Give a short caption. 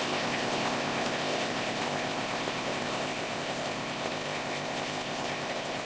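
A huge string of firecrackers going off in one continuous dense crackle.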